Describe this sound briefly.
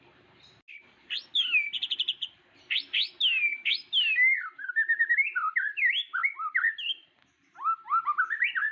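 White-rumped shama singing.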